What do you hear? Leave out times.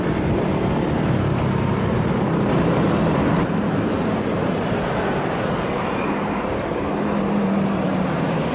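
Bell 412 military helicopter flying past: the rapid beat of its four-bladed main rotor over the hiss of its turbine engines, loud and steady.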